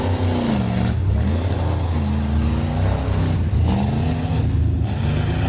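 Engine of an off-road mud buggy revving hard as it pushes through a deep mud pit, its pitch climbing and falling about four times over a steady low drone.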